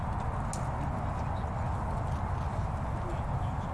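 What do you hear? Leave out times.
Training-pitch ambience.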